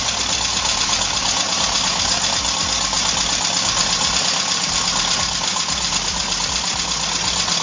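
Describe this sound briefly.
Air-cooled flat-four engine of a 1972 VW Super Beetle idling steadily on its own after sitting unused for a long time.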